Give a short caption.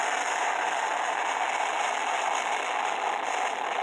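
Martinair Cargo MD-11F trijet's engines at takeoff thrust as the freighter rolls down the runway: a loud, steady jet noise. It is heard played back through a small screen's speaker and re-recorded, so it is thin, with no deep rumble.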